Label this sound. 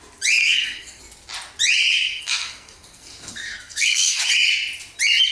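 lorikeet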